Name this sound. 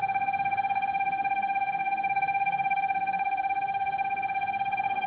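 departure bell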